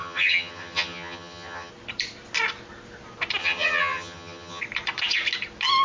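Budgerigar chattering in a high, squeaky voice in several short bursts, mimicking human speech: a phrase like "What did ya doo?" in the middle and a short "Huh?" near the end, mixed with little chirps.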